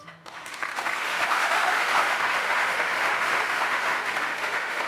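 Large audience applauding. The clapping starts about half a second in, swells to full within a second and then keeps on steadily.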